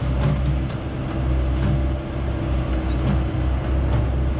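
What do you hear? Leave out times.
Caterpillar 312B hydraulic excavator working under load: its diesel engine drones steadily as it digs and swings.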